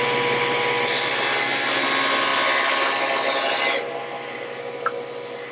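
Table saw running and crosscutting a plywood strip: a hissing cut sound rides over the motor's steady hum from about half a second in to about three and a half seconds in. After that the saw runs on more quietly with the blade clear of the wood.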